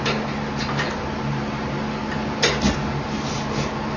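A few light clicks and taps as a threaded knob bolt and washer are handled and fitted against a tractor's bonnet panel, the loudest pair a little before three seconds in, over a steady low hum.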